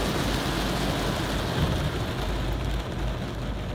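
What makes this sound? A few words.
water spray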